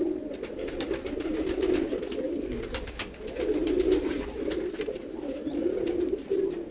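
Domestic pigeons in their wire coops cooing, one low, wavering coo after another with hardly a break.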